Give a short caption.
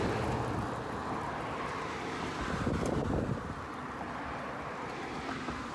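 Road traffic passing close by: vehicles swish past.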